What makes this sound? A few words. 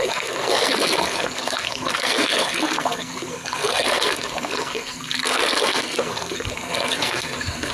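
wading water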